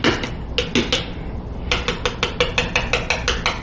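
A utensil clicking against a bowl while mashing butter and garlic together: a few clicks near the start, then a quick steady run of about six a second from about two seconds in.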